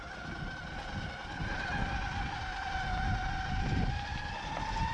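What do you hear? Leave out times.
Two-stroke Harley-Davidson engine of an early-1980s Par Car golf cart running under way. Its pitch rises as the cart speeds up, holds.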